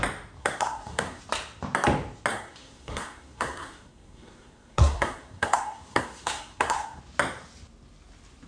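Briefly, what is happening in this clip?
Table tennis ball clicking off rubber-covered bats and the table in five short rallies of sidespin blocks against topspin. Each rally opens with the loudest hit and runs on as a string of quick, lighter clicks.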